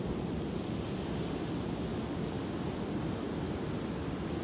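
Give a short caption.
Ocean surf breaking on a sandy beach: a steady wash of waves with no single crash standing out.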